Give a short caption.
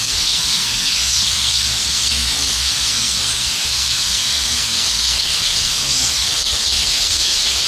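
A chorus of small songbirds chirping and twittering, many short overlapping calls coming steadily, with a few louder, nearer chirps standing out.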